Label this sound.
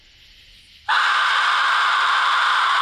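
whistle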